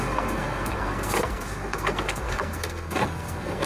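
Handling noise from wiring and plastic fittings being worked on a car's trunk lid: about five short clicks and knocks, spread out, over a low steady hum.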